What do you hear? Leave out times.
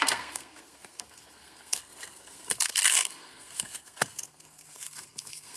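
Hands fitting a leather bolster protector over a sport bucket seat's side bolster: light clicks, small rattles and scrapes of the strap and its fastening.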